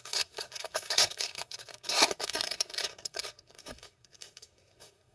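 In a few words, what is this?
foil wrapper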